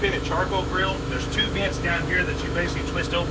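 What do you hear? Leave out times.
Heavy quarter-inch steel smoker doors being swung open on their counterweighted hinges.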